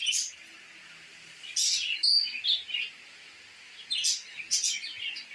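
Small birds chirping in short high-pitched bursts, a group of calls every second or so, with one brief clear whistle about two seconds in.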